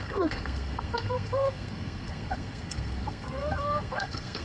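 Backyard chickens clucking: a few short, wavering calls, over light, sharp ticks of beaks pecking at cracked corn.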